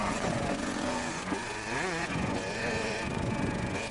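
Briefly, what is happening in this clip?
Kawasaki KX 60's small two-stroke single-cylinder engine revving up and down as the bike is ridden over a dirt motocross track, its pitch rising and falling again and again with the throttle and gear changes.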